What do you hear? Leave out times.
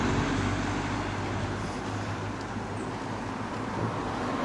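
Road traffic on the street alongside.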